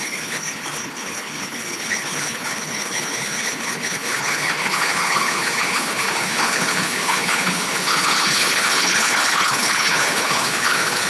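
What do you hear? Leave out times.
OO gauge model train hauling tank wagons around the layout: a continuous rattle of small wheels on the rails.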